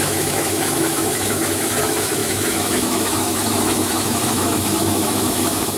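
Bathtub tap running into the tub, a steady rush of water filling the bath.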